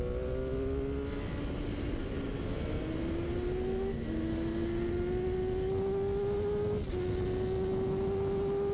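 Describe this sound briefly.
Suzuki GSX-R 600's inline-four engine and exhaust under way, pulling up through the gears.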